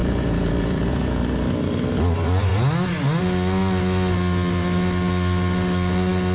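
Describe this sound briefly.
Two-stroke chainsaw engine test-run after repair: it idles.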